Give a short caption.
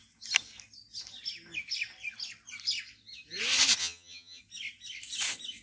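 Small birds chirping and twittering.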